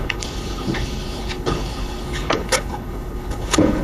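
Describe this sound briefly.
Scattered light clinks and knocks of tools and metal parts being put down and moved on a perforated steel welding table.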